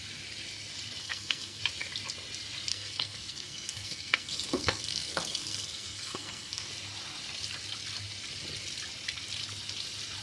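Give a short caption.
Kitchen tap running steadily into a sink while a plastic bowl is rinsed under it, with a few knocks as the bowl is handled against the sink.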